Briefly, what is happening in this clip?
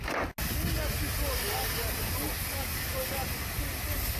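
Steady hiss of a fire hose stream spraying water onto the smouldering debris of a knocked-down shed fire.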